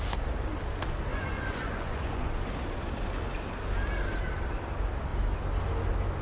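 Small birds chirping in short high calls every second or two, with a few faint whistled notes, over a steady low rumble.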